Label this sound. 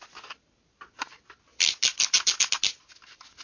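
ratchet screwdriver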